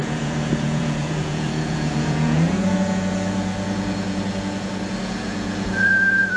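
A steady low drone of sustained tones over a hiss, stepping up in pitch about two and a half seconds in. Near the end come three short high notes, each a little lower than the last.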